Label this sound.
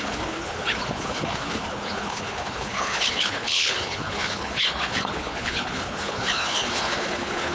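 gull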